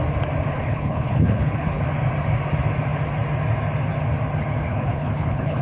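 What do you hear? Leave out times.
Boeing 737-300's CFM56-3 jet engines running steadily at low power as the airliner rolls slowly along the runway after landing, with wind buffeting the microphone.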